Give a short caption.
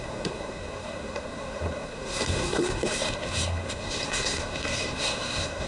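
Hands handling and turning a plastic engine-oil bottle: scattered scrapes and rustles of fingers on the plastic, with a few sharp clicks.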